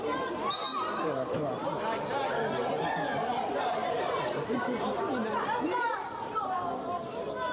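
Many overlapping voices of children and adults shouting and chattering in a large indoor sports hall.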